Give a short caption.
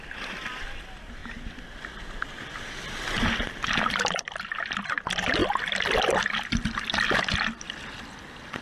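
Breaking surf and foaming water splashing and gurgling around a GoPro held at the waterline, in irregular surges.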